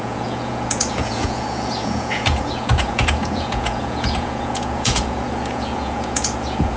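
Computer keyboard typing: scattered, irregular keystrokes as a number is entered into a field.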